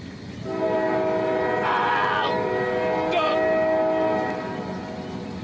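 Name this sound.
train horn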